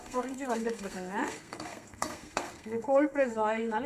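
A spatula stirring and scraping dal frying in hot oil in a non-stick pan. The oil sizzles steadily, and the spatula on the pan gives scrapes, knocks and gliding, squeaky squeals that come thickest near the end.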